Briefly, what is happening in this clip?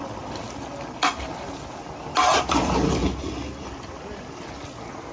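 A metal ladle stirring and turning buffalo meat chunks with onions in a large metal pot.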